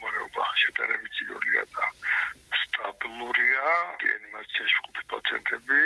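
A man speaking Georgian over a telephone line, his voice thin and band-limited, talking without a break.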